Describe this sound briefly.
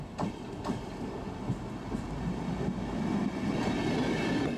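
VR double-deck InterCity push-pull train, driving trailer leading and Sr2 electric locomotive pushing at the rear, running past along the platform.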